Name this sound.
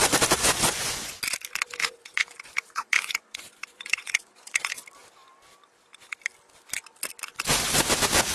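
angle grinder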